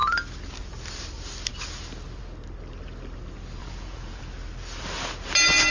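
Steady seaside ambience at the shore: an even hiss and low rumble of wind and surf. About five and a half seconds in comes a sharp knock with a short metallic ring as fishing tackle is handled.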